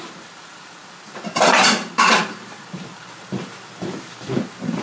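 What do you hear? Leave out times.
Dishes knocking and clattering as a bowl is fetched.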